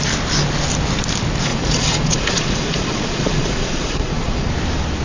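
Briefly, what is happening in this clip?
Heavy cleaver chopping through slabs of stingray meat onto a log chopping block. The strikes are sharp and come at irregular intervals, about ten of them, and some land in quick pairs.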